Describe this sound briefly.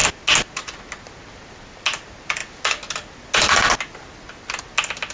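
Computer keyboard keys being typed in irregular bursts of clicks with short pauses between them.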